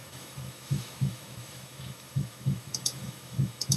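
A slow heartbeat: paired low thumps repeating about every second and a quarter. A few short, sharp clicks come about three seconds in and again near the end.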